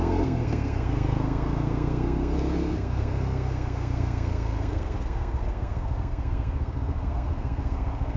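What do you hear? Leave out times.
A Lexmoto LXR 125's single-cylinder 125 cc engine running under way.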